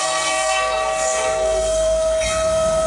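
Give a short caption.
Norfolk Southern diesel freight locomotive's multi-chime air horn blowing two long blasts.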